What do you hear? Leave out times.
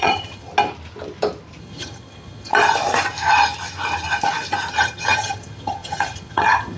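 Wooden spatula scraping and knocking against a small pan as a ghee tempering and pongal are pushed out of it into a pressure cooker.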